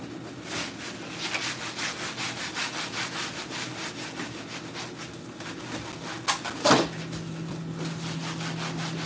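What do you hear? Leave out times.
Cloth wiping the painted door of a refrigerator in quick back-and-forth strokes.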